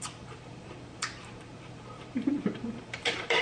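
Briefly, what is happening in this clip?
Knife clicking against the cutting surface as a Saturn peach is sliced: a few sharp single clicks.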